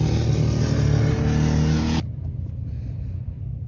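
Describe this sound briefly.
A motor vehicle's engine accelerating past.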